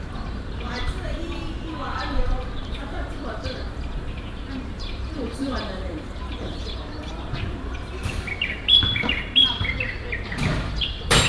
太麻里鄉大溪國小, Taitung County - Near primary school
Village main street, Bird cry, traffic sound, Near primary school, Construction sound
Taitung County, Taimali Township, 大溪土板產業道路